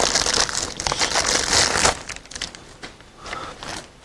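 A clear plastic packaging bag crinkling as it is torn open and a network cable tester is pulled out of it; the crinkling stops about two seconds in.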